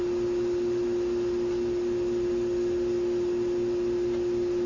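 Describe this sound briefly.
A steady hum at one low pitch, with fainter tones above and below it, holding even throughout.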